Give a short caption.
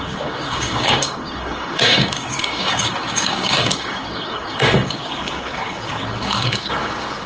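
Fluted pastry wheel rolling through a thin sheet of dough on a wooden board.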